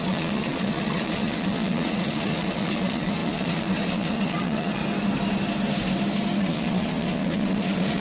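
Steady mechanical drone: a constant low hum under an even hiss, holding level throughout.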